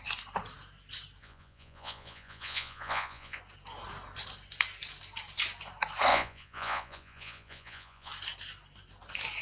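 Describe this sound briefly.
Dry leaves crackling and crunching faintly and irregularly under monkeys moving over leaf-littered ground.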